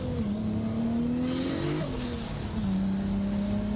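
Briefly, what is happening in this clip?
Car engine heard from inside the cabin, accelerating hard through the gears.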